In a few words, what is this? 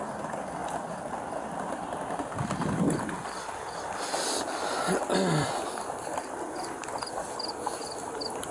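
cricket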